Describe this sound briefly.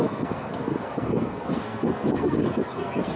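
Gusts of wind buffeting the microphone.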